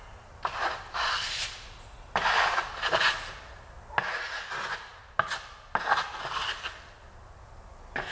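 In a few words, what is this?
drywall trowel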